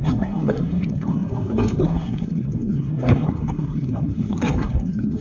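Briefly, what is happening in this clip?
Bass boat's outboard motor running with a steady low hum, with a few faint knocks over it.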